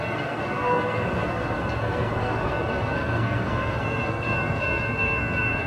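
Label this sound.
passenger train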